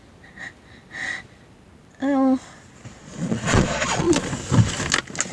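A child's short vocal sound, then a run of knocks and bumps as he shifts about in a car's back seat with his shoes against the front seat back, the sharpest knock about three and a half seconds in.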